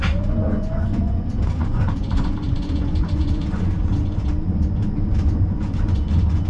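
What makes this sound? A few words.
tram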